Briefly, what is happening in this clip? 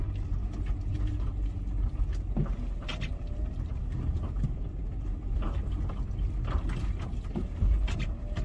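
A 4x4 off-road vehicle driving over a rough mountain dirt track: a steady low engine and tyre rumble with scattered knocks and clicks from stones and bumps.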